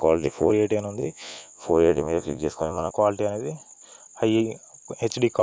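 A man talking, with a steady high-pitched whine running unbroken underneath.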